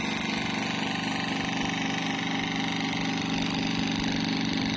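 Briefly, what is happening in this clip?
Small electric fan motor running at speed, spinning a metal ball on its shaft against a cable-wound coil: a steady mechanical hum made of several tones.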